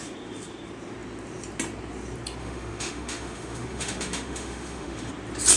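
Soft wet squishing and small clicks of rice and spinach being mixed by hand on a steel plate, then eating by hand, with a short, louder smack near the end as fingers are licked. A steady low hum runs underneath.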